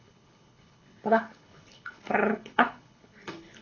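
Three short voiced sounds, then water splashing in a bathtub near the end as a Cayuga duck moves about in the bathwater.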